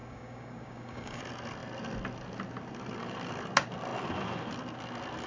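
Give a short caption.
HO-scale model steam switcher locomotive, built in the 1960s, running along the track.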